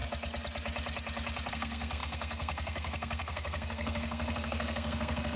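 Diesel engine of a custom motorcycle running at a steady idle, with a fast, even clatter of pulses. It comes in suddenly just after the start.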